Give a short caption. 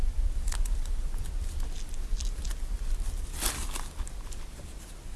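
Hands handling a coiled grass basket and a palmful of small seeds and berries: faint rustling and scattered small clicks.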